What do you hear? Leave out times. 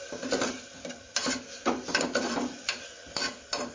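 Metal spoon stirring chopped onion and tomato frying in a pressure cooker: repeated clicks and scrapes of the spoon against the pot over a sizzle.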